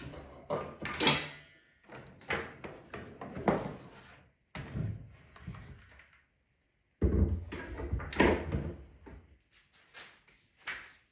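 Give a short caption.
Irregular knocks, clatter and thumps of kitchen items being handled and set down on a counter, coming in clusters with short pauses between them.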